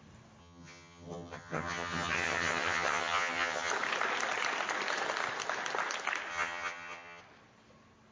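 Audience applauding, swelling about half a second in, holding steady, and dying away near the end.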